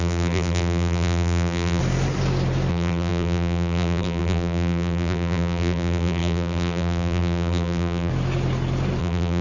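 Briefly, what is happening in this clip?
Tractor diesel engine running at a steady pace under load while pulling a harrow frame across a ploughed field, with light scattered clicks and rattles from the implement.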